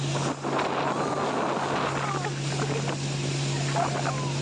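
Speedboat engine running steadily at speed, a constant low drone, with wind buffeting the microphone and water rushing past the hull.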